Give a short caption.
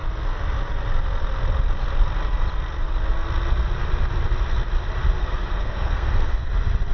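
Kubota M6040SU tractor's diesel engine running under load while pulling a disc harrow through dry soil, with heavy wind rumble on the microphone.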